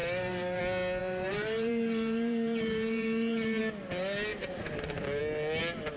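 Snowmobile's two-stroke engine under throttle while riding: the pitch climbs, holds high and steady for about two seconds, then drops off and wavers up and down as the throttle is worked.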